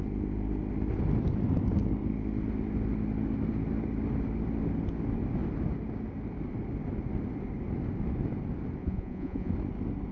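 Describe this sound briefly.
Motorcycle engine running steadily in fourth gear at about 40 mph, with wind and road noise, heard from the rider's seat.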